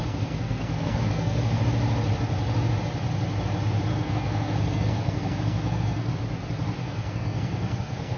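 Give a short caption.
Touring motorcycle engine running at low speed, a steady low hum that rises and dips a little as the bike creeps along on its deployed landing-gear wheels, echoing off the hard walls of a corridor.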